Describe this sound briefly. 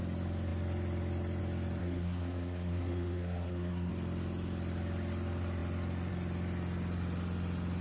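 Single-engine light aircraft's piston engine and propeller running at climb power, heard inside the cockpit as a loud, steady drone.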